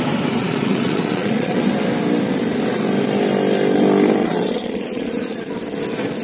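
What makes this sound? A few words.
motor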